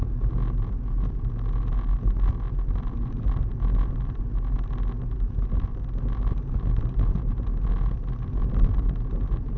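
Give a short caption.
Car driving along a road, heard from inside the cabin: a steady low rumble of engine and tyres, with a few short knocks.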